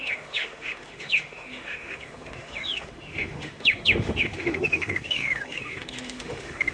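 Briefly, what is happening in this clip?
Purple martins chirping: many quick, descending chirps. Wind buffets the microphone, and a low motor hum comes and goes.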